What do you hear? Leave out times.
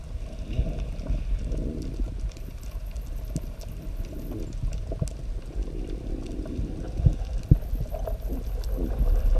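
Underwater sound picked up through a camera's waterproof housing: a low rush of moving water with many scattered sharp clicks and crackles.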